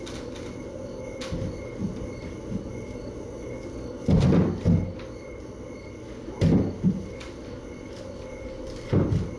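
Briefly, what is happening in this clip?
Irregular knocks and bumps, about a dozen, over a steady low hum.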